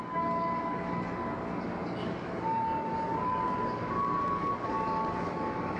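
KRL Commuter Line electric multiple-unit train standing at the platform, running with a steady electrical hum and noise. Several steady whining tones shift in pitch every second or so.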